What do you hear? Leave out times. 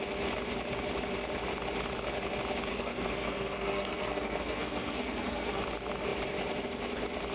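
Drill press motor running steadily, spinning a carbide-tipped 3/8-inch core box router bit while high-density foam is fed past it to route a channel for a round core.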